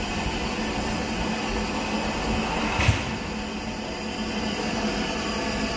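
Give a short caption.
Steam hissing steadily from a Shay geared steam locomotive.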